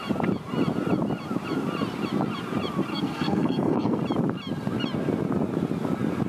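A flock of birds calling: quick, repeated high chirps over a dense lower chatter of calls.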